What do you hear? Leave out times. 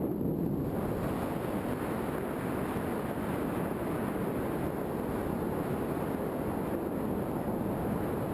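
Steady rush of wind buffeting a wrist-mounted camera's microphone during a tandem descent under an open parachute.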